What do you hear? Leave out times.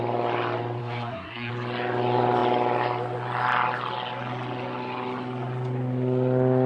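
Extra 330 aerobatic plane's piston engine and propeller droning overhead as it manoeuvres, the pitch rising and falling with power and speed.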